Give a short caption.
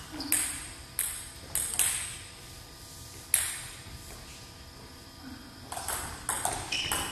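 Table tennis ball clicking sharply off the paddles and the table in a series of rallies.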